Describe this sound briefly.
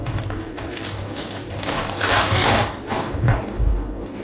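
Trading card packs being torn open and the cards handled: wrappers crinkling, cards sliding and slapping onto stacks, and cardboard being handled. It comes as a string of short rustles and clicks.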